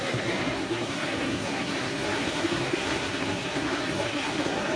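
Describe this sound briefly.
Freight train of loaded hopper wagons rolling past close by: a steady heavy rumble of wheels on rail, with rhythmic clatter.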